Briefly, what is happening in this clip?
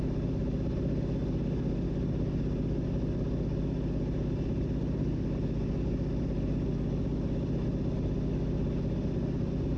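Zlin Z-37A-2's nine-cylinder M-462RF radial engine and Avia V-520 propeller droning steadily in flight, heard loud from inside the cockpit.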